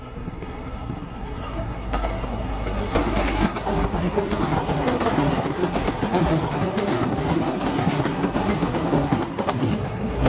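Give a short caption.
Diesel-hauled train passing close by, its wheels clattering over rail joints and the engine running.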